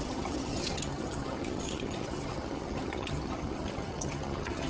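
A person biting into and chewing a fried stuffed tofu (tahu bergedil), with scattered small crunches and wet mouth clicks over a steady low hum.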